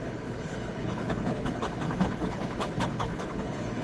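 A coin-shaped scratcher rubbing the coating off a lottery scratch ticket: faint, irregular scratching.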